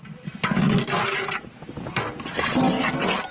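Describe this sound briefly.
Long metal ladle stirring sliced mushrooms and tomatoes through masala in a large aluminium pot: irregular scraping against the pot with sharp clinks of metal on metal.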